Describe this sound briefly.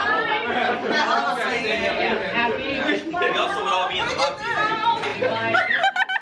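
Several people talking over one another, with some laughter.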